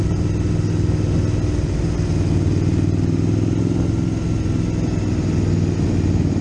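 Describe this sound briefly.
Motorcycle engine running steadily while riding, its pitch nearly level, over a haze of wind and road noise.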